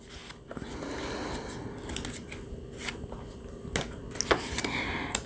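Sketchbook pages handled and turned by hand: faint paper rustling with a few soft clicks.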